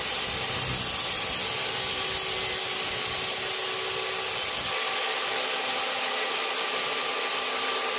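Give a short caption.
Electric chop saw running and cutting square metal tubing: a steady motor whine under the hiss of the blade biting through the metal.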